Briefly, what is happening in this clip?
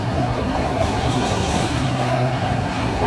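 2013 Victory Judge front wheel rim spinning during a spin test: a steady mechanical hum.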